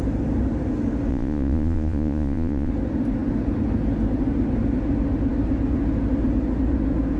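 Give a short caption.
Car driving on the road: a steady low rumble of engine and tyre noise.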